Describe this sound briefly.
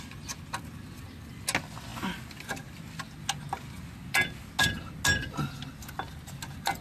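Scattered metallic clicks and clinks of brake pads, caliper and small fittings being handled and fitted on a disc brake.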